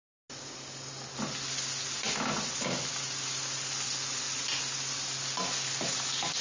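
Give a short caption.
Diced carrots, onion and green peppers sautéing in olive oil in a ceramic-coated frying pan: a steady sizzle, with a stirring utensil knocking and scraping against the pan.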